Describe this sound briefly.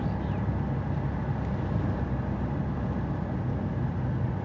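Car driving along: a steady low engine hum over constant tyre and road rumble, the engine note shifting slightly in pitch.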